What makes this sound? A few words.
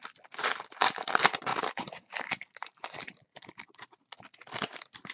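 card pack wrapper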